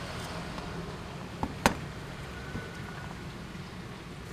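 A cleaver cutting green beans on a wooden cutting board: two sharp knocks close together about two seconds in, over a steady hiss.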